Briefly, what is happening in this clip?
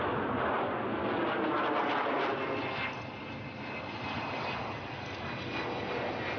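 Jet engines of a Sukhoi T-50 (PAK FA) fighter.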